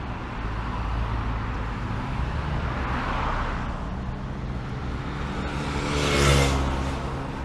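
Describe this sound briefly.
Road traffic with cars passing steadily.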